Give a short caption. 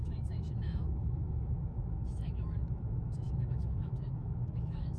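Steady low rumble of car road and engine noise heard from inside the cabin while driving, with voices talking over it.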